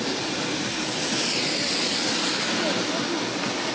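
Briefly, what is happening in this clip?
Road noise inside a moving car: a steady low rumble of tyres and engine on a wet, slushy road, with recurring swells of hiss.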